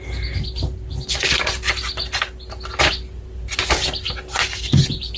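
Glue stick rubbed in faint scraping strokes over a thin old book page, several strokes at irregular intervals.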